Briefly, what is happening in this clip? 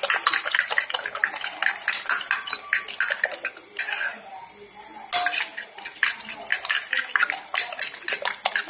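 Metal spoon beating raw egg and minced sausage in a ceramic bowl: rapid, rhythmic clinking against the bowl.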